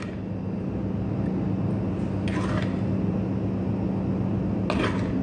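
A steady low mechanical hum, with three brief scrapes and clicks of a metal spoon against a bamboo bowl as fried aubergine pieces are spooned in: one at the start, one just under two and a half seconds in, and one near the end.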